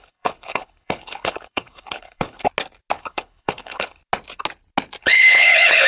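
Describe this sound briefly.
Horse hooves clip-clopping in a quick, steady run of sharp clicks.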